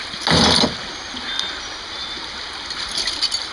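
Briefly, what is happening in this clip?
Creek water sloshing and splashing as steel traps are swished to rinse off the mud.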